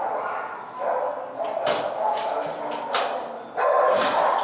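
Dog barking and whining in short calls, with a run of sharp clicks or knocks in the middle and a loud burst about three and a half seconds in.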